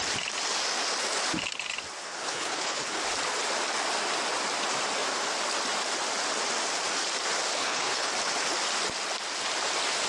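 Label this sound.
river rapids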